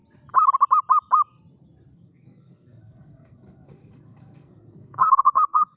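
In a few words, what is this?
zebra dove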